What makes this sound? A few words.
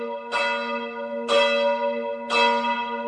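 church bell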